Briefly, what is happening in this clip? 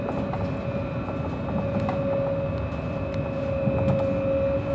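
An Alstom Citadis light-rail tram running, heard from inside the car: a steady rumble of wheels on rail under the electric traction motors' whine. The whine dips a little.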